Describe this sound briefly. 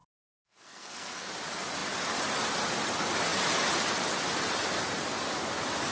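A brief silence.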